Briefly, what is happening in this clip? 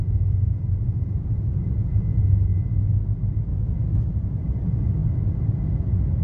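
Embraer 175 regional jet heard from inside the cabin over the wing, its two GE CF34 turbofans at takeoff thrust through the takeoff roll and liftoff. A heavy, steady low rumble with a thin high whine held over it.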